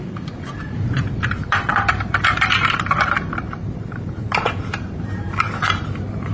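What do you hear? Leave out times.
Plastic toy parts being handled and fitted together.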